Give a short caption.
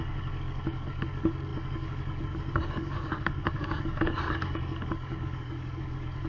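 Snowmobile engine idling with a few scattered clicks and knocks.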